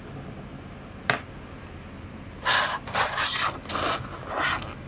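A single sharp click, then about two seconds of crackling and scraping in several bursts from a clear plastic packaging tray being handled.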